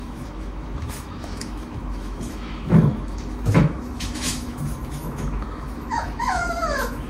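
Shiba Inu puppy gnawing on a spiky rubber chew toy, with faint scattered clicks and two dull thumps a little under a second apart, about two and a half seconds in. Near the end the puppy gives a short, wavering whimper that falls in pitch.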